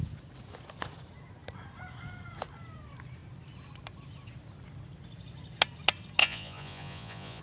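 A rooster crowing once, faint and distant, a single arched call. Scattered sharp clicks and snaps, with three loud clicks in quick succession about five and a half seconds in as the loudest sounds.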